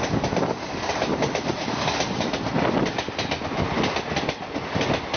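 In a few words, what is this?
train horn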